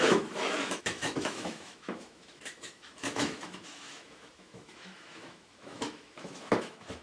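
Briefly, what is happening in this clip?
A cardboard parcel being unpacked by hand: box flaps and tape scraping and tearing, and plastic air-cushion packing pillows crinkling as they are lifted out.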